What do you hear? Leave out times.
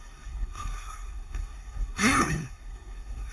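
Mountain bike rolling fast over a gravel trail: steady tyre rumble with frequent small knocks and rattles from the bike, and wind on the microphone.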